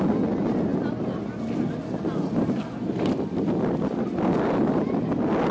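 Wind buffeting the microphone in loud, uneven gusts over the chatter of a large outdoor crowd.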